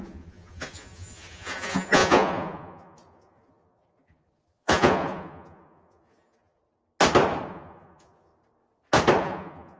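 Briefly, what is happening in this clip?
Handgun shots on an indoor range.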